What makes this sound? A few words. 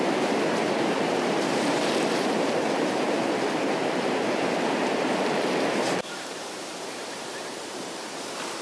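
rushing noise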